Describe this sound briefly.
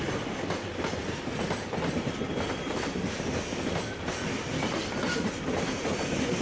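Freight train's wagons rolling past at speed, a steady rushing din with continuous clickety-clack of wheels over the rail joints.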